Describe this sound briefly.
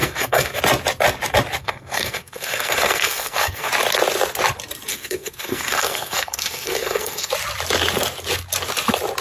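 Hand-played slime: a sheet of slime peeled up over a steady low hum.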